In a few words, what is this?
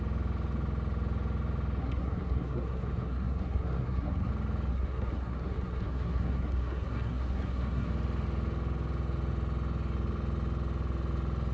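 boat engine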